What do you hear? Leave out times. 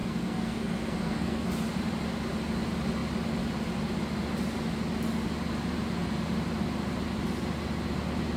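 Diesel locomotive engine running steadily at close range.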